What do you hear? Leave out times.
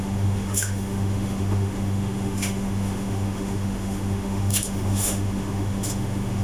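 Eating by hand: chewing cooked chicken hearts and fingers picking food off a plate, with a few short sharp clicks, over a steady low hum.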